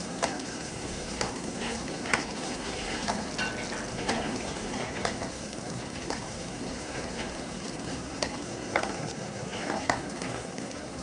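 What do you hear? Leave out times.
Corvina fillet frying in foaming butter in a tilted pan, a steady sizzle, with scattered light clicks of the utensil against the pan as the hot butter is basted over the fish.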